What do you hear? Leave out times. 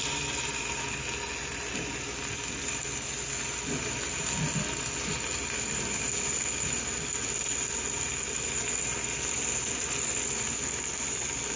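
Chops searing in a hot pan over high heat.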